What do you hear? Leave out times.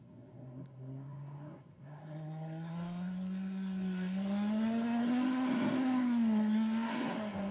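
Toyota Corolla AE86's four-cylinder engine revving hard as the car slides and spins its tyres on loose dirt. A long climb in revs comes first.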